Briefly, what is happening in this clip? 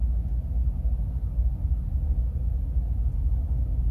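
Steady low rumble.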